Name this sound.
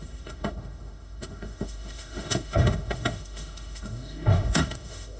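car indicator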